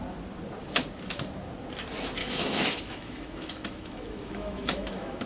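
Cardstock being handled while the backing is peeled off red high-tack double-sided tape: a sharp tap about half a second in, a longer rustling peel in the middle, and another tap near the end.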